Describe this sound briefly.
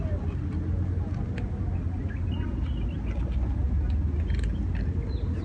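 A cat meowing.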